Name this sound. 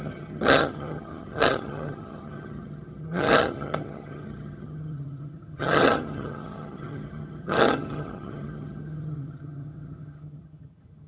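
car engine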